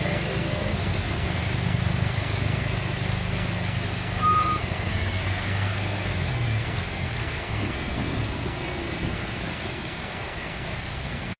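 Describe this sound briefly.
Heavy downpour hissing steadily onto a flooded street, with vehicles driving through the standing water.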